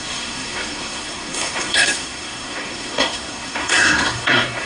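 A metal spoon clinking against a ceramic plate a few times, the two loudest clinks about half a second apart near the end, one with a short ring.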